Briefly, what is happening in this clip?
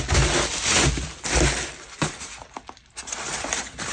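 Bubble wrap rustling and crinkling as it is pulled out of a cardboard box, with cardboard boxes scraping and knocking as they are handled, in irregular bursts.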